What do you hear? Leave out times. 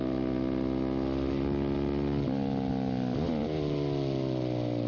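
Racing minibike engine heard from on board at full race pace, its pitch climbing and dropping again and again as the throttle is opened out of corners and closed into them.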